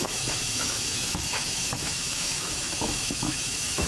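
A steady hiss, with a few light knocks scattered through it.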